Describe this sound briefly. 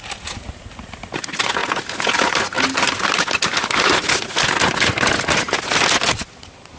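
Thin plastic wrapping crinkling as it is handled and pulled open around ball screws, in three spells with quiet gaps between them.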